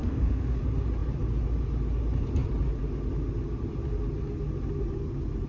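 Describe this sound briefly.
A car being driven: a steady low rumble of engine and road noise.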